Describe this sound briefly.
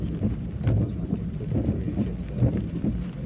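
Car cabin noise while driving on a rain-soaked road: a steady low rumble of engine and tyres with the hiss of tyres on wet tarmac.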